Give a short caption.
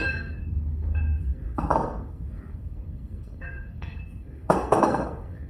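Pair of steel competition kettlebells held at the chest clinking and ringing against each other.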